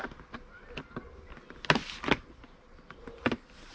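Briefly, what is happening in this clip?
Plastic parts of a Flymo Speedi-Mo 360C lawnmower's grass box being handled and clipped together: scattered clicks and knocks, with garden birds chirping now and then.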